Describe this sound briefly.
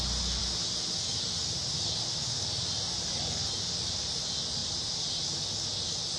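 Steady, high-pitched drone of insects in the background.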